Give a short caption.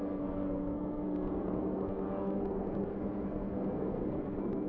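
Onboard sound of a Suzuki GSX-R750's inline-four engine cruising at highway speed with steady wind rush, among other sport bikes.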